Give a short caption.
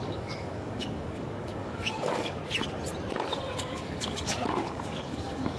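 Tennis rally on a hard court.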